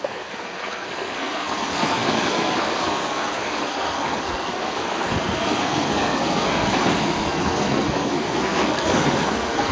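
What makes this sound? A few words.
ocean waves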